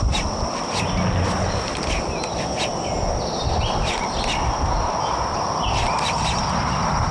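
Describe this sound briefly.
Steady high-pitched insect drone with low wind and handling rumble and a few faint clicks.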